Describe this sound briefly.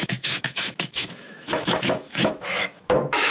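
Food-preparation sounds from a recipe video: a quick run of knocks and clinks of utensils against pots, dishes and bowls.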